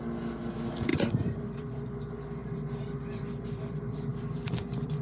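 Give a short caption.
Hands rustling through curly hair while a headband is put on.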